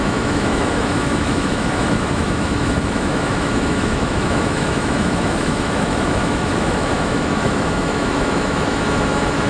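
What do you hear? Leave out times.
Electric motor and propeller of an RC FPV aircraft running steadily in flight, a whine over a constant rush of air.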